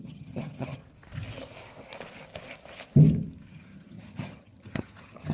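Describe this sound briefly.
A wire whisk stirs thick flour-and-water dough in a plastic bowl, making irregular clicks and scrapes as the wires hit the bowl.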